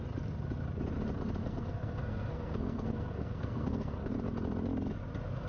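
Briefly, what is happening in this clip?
Dirt bike engine running steadily while riding, with small changes in its note.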